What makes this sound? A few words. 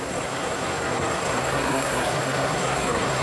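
vehicle engine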